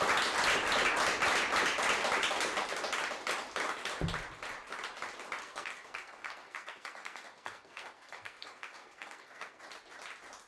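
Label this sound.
applause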